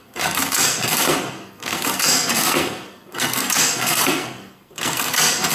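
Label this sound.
adding machine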